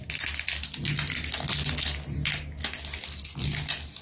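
Metal spoon stirring and scraping inside a stainless steel kettle as powdered stock is mixed into water, giving irregular clicks and scrapes over a low steady hum.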